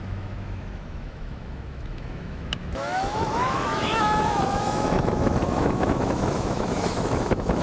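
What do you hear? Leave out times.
Road noise heard from a moving bicycle, with passing traffic.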